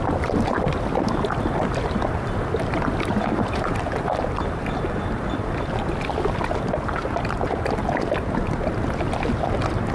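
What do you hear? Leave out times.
Small sea waves lapping at the shore.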